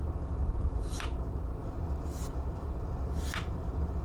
Sound effects > Objects / House appliances
TOYMisc-Blue Snowball Microphone, CU Pop Gun, Pumps, No Pop Nicholas Judy TDC
A pop gun pumps without a pop.
foley, Blue-brand, pump